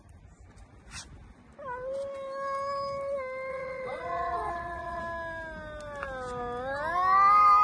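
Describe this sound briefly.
Two domestic cats caterwauling at each other in a face-off.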